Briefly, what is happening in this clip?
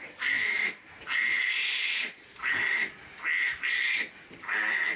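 Newborn piglet squealing over and over.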